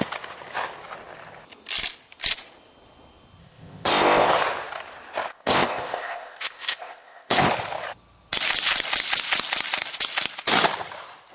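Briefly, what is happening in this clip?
Gunfire.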